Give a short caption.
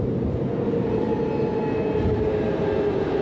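81-717/714.5A metro train coming in through the tunnel toward the platform. A steady rumble grows slightly louder, carrying a whine that slowly falls in pitch as the train slows on its approach.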